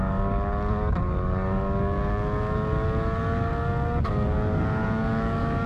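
Suzuki Hayabusa Gen 3's inline-four engine accelerating through the gears, its pitch climbing steadily. Two quick upshifts, about half a second in and about three and a half seconds in, each drop the revs before they climb again.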